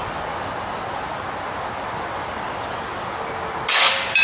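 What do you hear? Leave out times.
Three shots from a Barra 1100Z .22 PCP air rifle.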